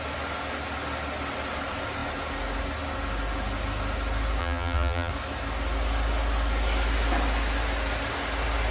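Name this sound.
cutting torch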